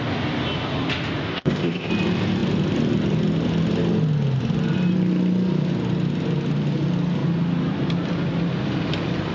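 A motor vehicle engine running steadily, its pitch wavering and dipping, then rising again around the middle. The sound cuts out for an instant about one and a half seconds in.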